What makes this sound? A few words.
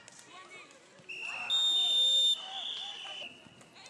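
whistle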